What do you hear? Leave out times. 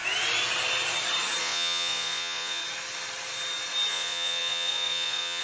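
Bed Head Blow Out Freak hot-air volume drying brush switched on.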